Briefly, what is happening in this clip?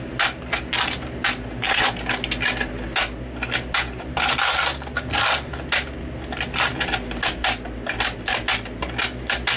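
Caldwell rotary 22LR magazine charger being cranked by hand.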